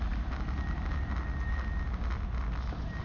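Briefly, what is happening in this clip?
Wind buffeting the microphone of a moving bicycle.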